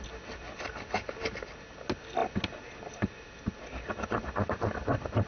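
Irregular taps and clicks from drawing an outline on a cardboard box, sparse at first, then a quick run of strokes near the end.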